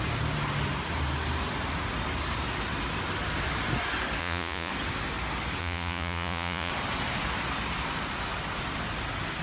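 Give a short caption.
Road traffic.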